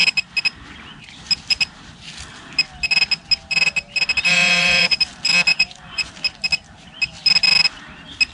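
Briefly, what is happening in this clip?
Hand digger working into dry soil: a string of short scrapes and clicks.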